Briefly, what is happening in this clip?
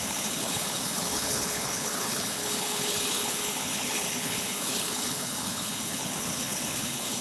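E-flite Blade 450 electric RC helicopter hovering: a steady whine from its electric motor and spinning rotors, the tone sweeping gently as it drifts about.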